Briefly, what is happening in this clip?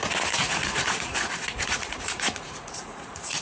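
Paper dollar bills and a plastic binder envelope being handled: irregular crisp rustles and crinkles as the bills are shuffled and slid into the sleeve.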